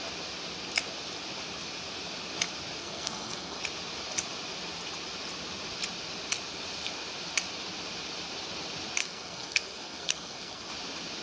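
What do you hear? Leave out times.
Eating by hand: about fifteen short, sharp mouth clicks of chewing, at irregular intervals, over a steady hiss.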